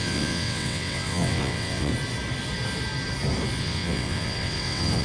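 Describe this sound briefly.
NSW 35 class steam locomotive 3526 hissing steam as it stands on a slowly turning turntable: a steady hiss with thin high steady tones in it.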